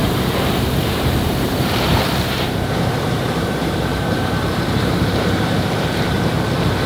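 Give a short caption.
Wind buffeting the microphone over the rush and slosh of waves along the hull of a Sabre 36 sailboat under sail in building swell.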